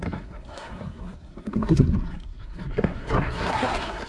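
A person climbing aboard an inflatable stand-up paddle board in shallow water: water sloshing and splashing, with knocks and thumps against the board, the loudest about two seconds in.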